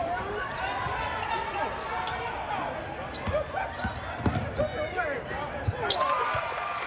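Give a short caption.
Basketball game in a gym: a crowd of spectators and players shouting and chattering throughout, over a basketball bouncing on the hardwood court with scattered sharp knocks.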